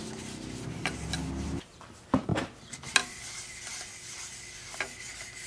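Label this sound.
sanding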